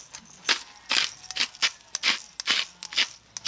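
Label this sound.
pepper grinder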